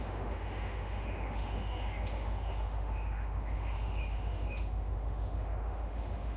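Outdoor ambience: a steady low rumble that grows slightly louder, with small birds chirping now and then.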